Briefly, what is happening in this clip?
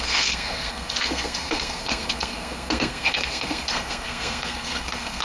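Irregular clicks, taps and light knocks of hard plastic parts being handled as a radio-controlled crawler's body is fitted onto its chassis.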